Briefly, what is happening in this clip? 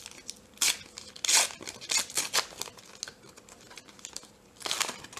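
Foil wrapper of a 1990-91 Upper Deck hockey card pack being torn open and crinkled by hand.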